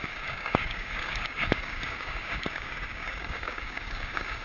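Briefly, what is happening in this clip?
Sled sliding fast down a packed-snow trail.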